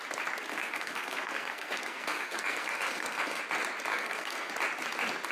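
A small audience applauding steadily, with one pair of hands clapping close by.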